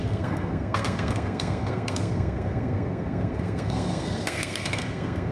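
A banknote being handled and fed into a cash payment machine: scattered paper and plastic clicks, then a short hiss and a quick cluster of sharp clicks about four and a half seconds in as the note goes into the slot.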